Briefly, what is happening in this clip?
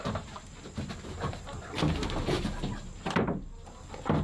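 Chickens clucking, with irregular knocks and footsteps from a feed bag being handled and carried.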